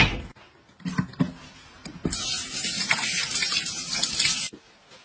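A thump just after the start and a few light knocks, then tap water running from a faucet onto hands over a sink from about two seconds in, stopping abruptly shortly before the end.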